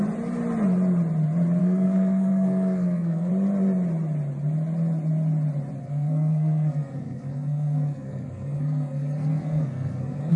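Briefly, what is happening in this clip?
Lamborghini supercar engines revving again and again.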